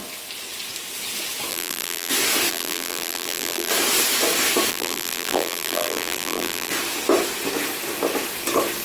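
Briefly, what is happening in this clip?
Vegetables sizzling in hot oil in a large aluminium pot while a spoon stirs them, scraping and clicking against the pot's sides.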